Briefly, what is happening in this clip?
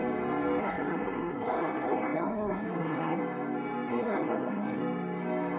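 Full peal of church bells: all the bells of the tower ringing together, their strokes overlapping in a continuous, steady wash of many tones.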